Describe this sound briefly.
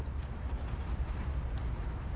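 Footsteps of a person walking on wet paving stones, over a steady low rumble, with faint bird chirps now and then.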